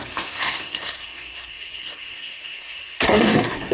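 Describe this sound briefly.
Long hollow bamboo poles being dropped and dragged.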